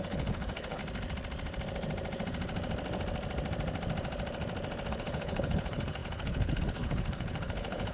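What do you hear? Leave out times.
Wind buffeting the microphone in a steady, crackling rumble.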